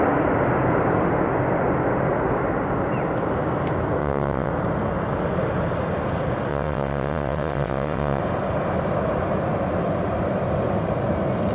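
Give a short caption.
Airbus A380's four Rolls-Royce Trent 900 jet engines at takeoff thrust as the airliner climbs away: a steady, broad jet roar that slowly fades and grows duller.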